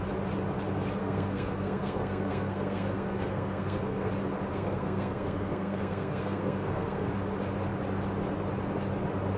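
Flat paintbrush brushing watercolor onto paper in short scratchy strokes, several a second, that stop about two-thirds of the way through. A steady low hum runs underneath.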